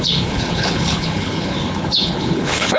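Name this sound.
dog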